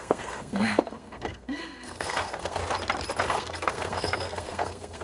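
A team of horses pulling a wagon over snow: hooves clopping, with harness and wheels rattling and jingling. The sound grows busier about two seconds in.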